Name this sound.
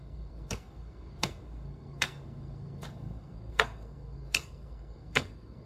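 hoe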